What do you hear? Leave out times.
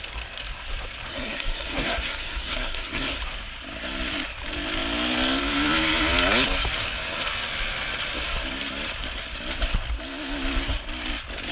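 Beta 300RR two-stroke enduro motorcycle engine under hard riding. It revs up and down in repeated surges as the rider works the throttle and gears, over a constant heavy low rumble.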